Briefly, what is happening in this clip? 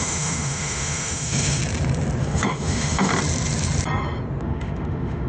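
Crab cake sizzling in hot oil in a frying pan.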